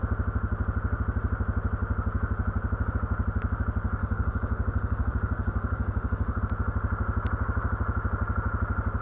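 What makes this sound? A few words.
ATV engine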